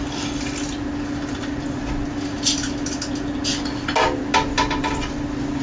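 Hinged hand citrus press squeezing lemon over a blender jar: a few light clicks and clinks, the loudest about three and a half seconds in with a brief ring, over a steady low hum.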